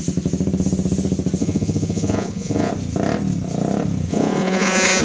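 KTM RC 125's single-cylinder four-stroke engine running through a freshly fitted aftermarket slip-on exhaust: idling with an even, loud pulse, a few throttle blips in the middle, then a rev that rises and falls back near the end.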